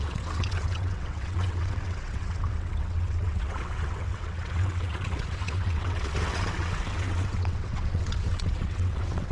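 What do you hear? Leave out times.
A boat's engine running steadily with a low hum, wind and waves around it.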